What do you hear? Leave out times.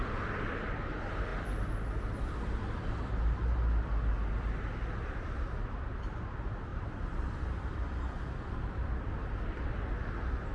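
City street traffic.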